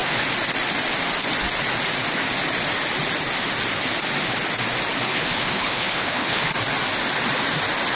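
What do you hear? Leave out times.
Steady rushing of a shallow forest river, an even wash of running water.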